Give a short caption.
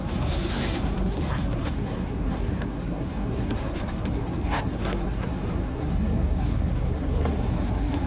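Car running, heard from inside the cabin as a steady low hum.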